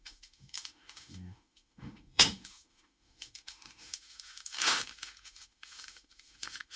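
Packaging crinkling and being torn in a few short bursts, the loudest a sharp rip about two and a half seconds in and a longer rustle a couple of seconds later.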